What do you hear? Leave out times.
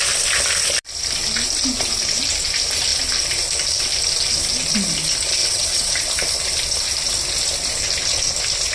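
Marinated quail pieces deep-frying in hot coconut oil in a wok, a steady sizzle of bubbling oil.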